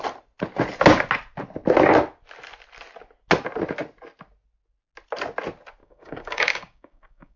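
Leather watch straps being rummaged through in plastic storage drawers: irregular clacks and rustles of straps and their paper tags, with a few louder plastic thunks as a drawer is shut and another pulled open in the first few seconds.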